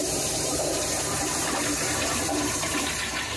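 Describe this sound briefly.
Kohler Wellcomme toilet flushed by its flushometer valve: a sudden start.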